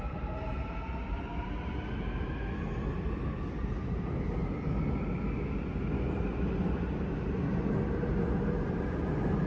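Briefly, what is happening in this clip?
Seoul Subway Line 2 electric train accelerating away along the platform.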